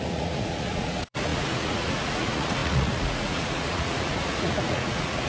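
Waterfall cascading into a pool: a steady rush of falling water. It cuts out for an instant about a second in, then comes back brighter and fuller.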